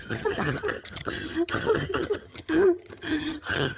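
A child's voice making wordless eating noises for a toy, a string of short munching grunts and "nom" sounds.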